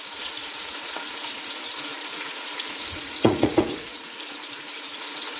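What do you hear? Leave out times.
Sliced red onions sizzling as they fry in hot oil in a deep pot.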